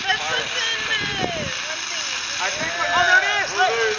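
Several onlookers' voices and excited exclamations overlapping, over a steady hiss from a thermite reaction burning in a clay pot.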